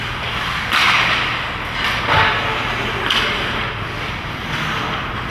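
Ice hockey rink game sound: a steady hiss of rink and crowd noise with sharp cracks of sticks, puck or boards about a half, two and three seconds in. The sound starts abruptly after a brief silence.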